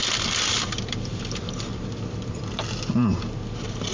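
A paper food wrapper crinkles for under a second at the start, followed by a few small clicks of handling. About three seconds in comes a short hummed "mm" of someone tasting food.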